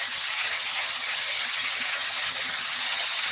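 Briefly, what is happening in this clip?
Bean and vegetable mixture sizzling in a nonstick frying pan over a gas flame, with a steady frying hiss, while it is stirred with a silicone spatula.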